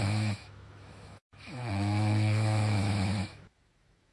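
A sleeping dog snoring with a low, steady pitch. The tail of one snore ends just after the start, then one full snore about two seconds long follows and stops about three and a half seconds in.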